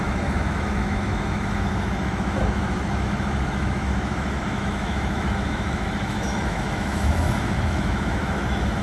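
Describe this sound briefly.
Fire truck's diesel engine running at idle.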